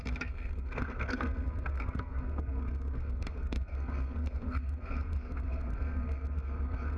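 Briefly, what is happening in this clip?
Mountain bike ridden over dirt singletrack and brick paving, heard from a camera mounted by the rear wheel. There is a constant heavy low rumble of wind and vibration, with tyre noise and frequent small rattles and knocks as the bike goes over bumps.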